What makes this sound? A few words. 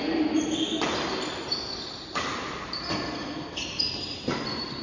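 badminton racket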